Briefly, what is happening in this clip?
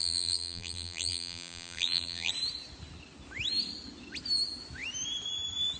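Shepherd's whistle commands to a working sheepdog gathering sheep.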